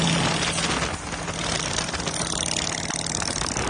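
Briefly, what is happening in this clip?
Highway vehicle noise: a Harley-Davidson V-twin cruiser with long fishtail exhaust pipes running alongside a moving car, over the car's road and wind rush.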